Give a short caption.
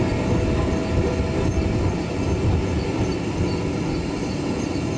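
Waste tyre pyrolysis plant in operation: steady low rumble of the rotating reactor drum and its gear drive.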